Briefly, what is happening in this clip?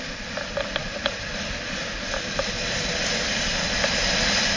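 Steady wind rushing over a camera carried by a paraglider in flight.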